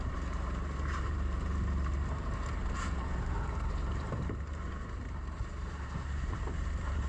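Boat engine running steadily with a loud low hum, while a few short knocks come from crates and gear being handled on the deck.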